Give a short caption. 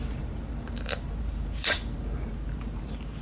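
Clear slime with soft clay balls pressed and poked by fingers in a plastic container, giving a few sharp popping clicks.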